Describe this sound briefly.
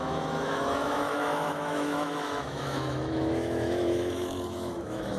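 Several race cars lapping an oval track, their engines revving up and down together.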